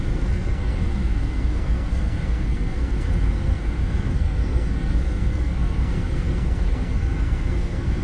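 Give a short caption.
Boeing 787 Dreamliner taxiing, heard from the flight deck: a steady low rumble of engines at taxi power and the rolling airframe.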